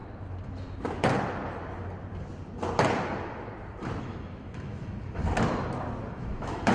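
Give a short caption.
Squash rally.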